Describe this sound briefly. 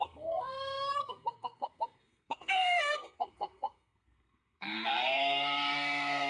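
A man imitating a rooster and hens with his voice: crowing calls and runs of rapid clucking, one after another with short pauses between them.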